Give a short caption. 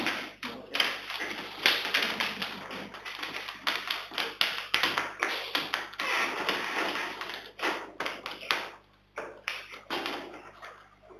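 Irregular taps and knocks in quick succession.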